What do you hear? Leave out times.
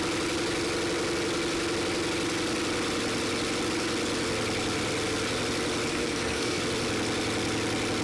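Dodge Charger Scat Pack's 392 HEMI V8, with a CORSA Extreme exhaust and catless Stainless Works mid-pipes, cold-started after sitting about a week.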